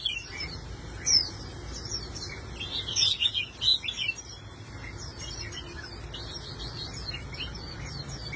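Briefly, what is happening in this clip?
Caged songbirds chirping and twittering in quick, high, overlapping phrases throughout, with a steady low rumble underneath.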